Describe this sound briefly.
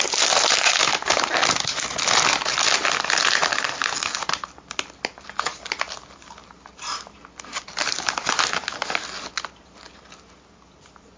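Plastic snack wrappers crinkling as they are handled.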